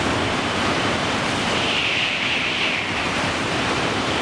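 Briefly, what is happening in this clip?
Shinkansen bullet train passing through the station at high speed without stopping.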